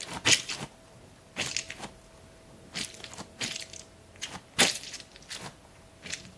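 Rubbery stress balls, one a mesh-wrapped ball packed with water beads, squeezed and kneaded in the hand, giving short soft crunchy squelches about once or twice a second.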